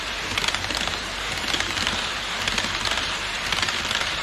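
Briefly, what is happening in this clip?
HO-scale model E5 series Shinkansen running on sectional track: a steady rushing clatter of metal wheels on the rails, with fine rapid clicking. It swells as the train passes close and eases as it runs off along the viaduct.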